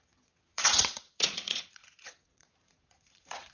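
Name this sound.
plastic bag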